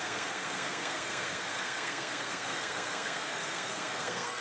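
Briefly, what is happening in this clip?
Miter saw cutting a wooden wall plank, with its dust-extraction vacuum running.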